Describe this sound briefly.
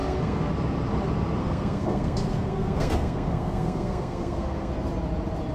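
MAN NL202 city bus's D08 diesel engine running as the bus drives.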